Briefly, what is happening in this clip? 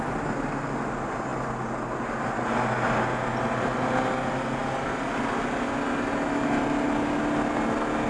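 Race car engine heard from inside the stripped, roll-caged cabin, running hard on track. Its pitch climbs slowly through the revs.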